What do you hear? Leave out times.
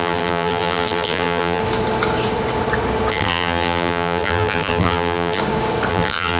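Boston terrier gnawing a hard chew, its teeth clicking and scraping on it.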